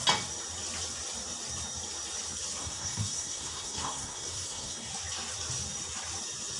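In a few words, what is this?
tap water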